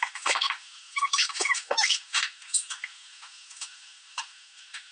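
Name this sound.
books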